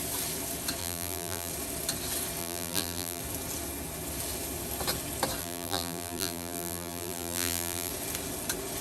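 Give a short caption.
Noodles stir-frying in a hot wok: a steady sizzle with frequent sharp clinks of the metal spatula against the wok.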